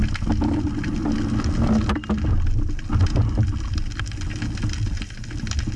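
Muffled underwater rumble heard through a waterproof camera housing, with many small clicks and knocks as a spearfisher handles speared grey mullets on the steel spear shaft.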